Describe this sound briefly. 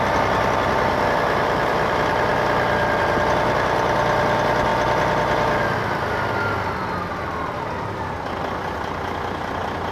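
Detroit Diesel Series 60 diesel of a 2002 MCI D4000 coach, heard on board from the rear, running under load.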